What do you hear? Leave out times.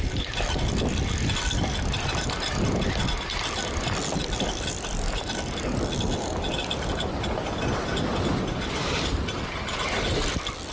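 Spinning fishing reel being cranked, its gears whirring, over wind buffeting the microphone and waves washing against the rocks.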